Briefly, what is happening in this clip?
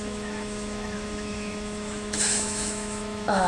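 Steady electrical hum in a low-quality webcam recording.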